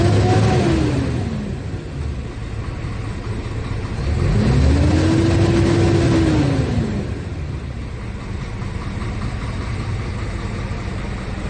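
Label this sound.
truck engine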